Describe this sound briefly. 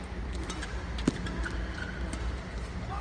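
Badminton rally: rackets hitting the shuttlecock.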